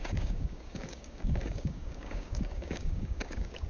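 Footsteps on dry, crusted bare ground: irregular scuffs and gritty crunches, loudest in the first half second and fainter after.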